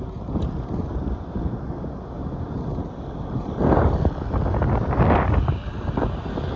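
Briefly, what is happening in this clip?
Wind buffeting the microphone of a camera held out of a moving car, over the car's low road rumble.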